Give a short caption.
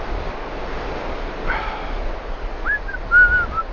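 Steady rushing noise of wind and surf on an open beach.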